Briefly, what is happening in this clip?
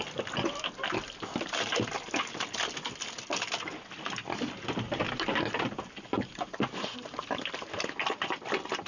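Pigs eating wet grain mash from a trough: a fast, dense run of chewing and slurping smacks.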